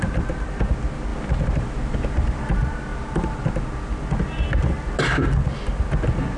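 Computer keyboard typing: an uneven run of key clicks, with one louder click a little past halfway.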